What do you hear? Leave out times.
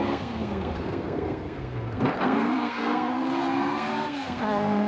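Ford Escort Mk2 rally car engine at full throttle.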